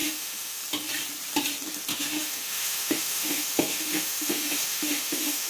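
Spatula scraping and knocking irregularly against a wok as flat rice noodles with bean sprouts are stir-fried over high heat, under a steady sizzle of frying.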